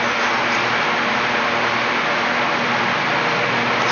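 Steady background hiss with a faint low hum and no distinct sound events.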